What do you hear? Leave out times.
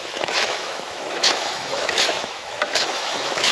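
Rhythmic strides along a trail.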